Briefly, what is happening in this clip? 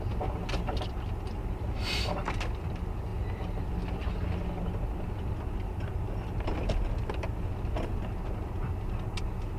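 Ford Raptor pickup crawling along a rough, narrow trail: a steady low engine and tyre rumble, with scattered brief scrapes and knocks of brush dragging along the truck's sides.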